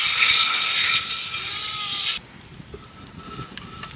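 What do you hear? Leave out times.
Rough rubbing or scraping in two long stretches.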